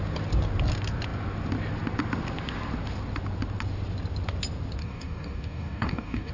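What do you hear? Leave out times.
Scattered sharp clicks and knocks of tree-climbing gear, a metal carabiner and rope hardware, with scraping against bark as the climber shifts position in the tree.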